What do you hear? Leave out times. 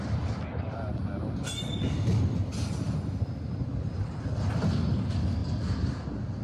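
Intermodal freight train's well cars rolling past: a loud, continuous rumble of steel wheels on rail that surges as each set of wheel trucks goes by, with clickety-clack over the joints.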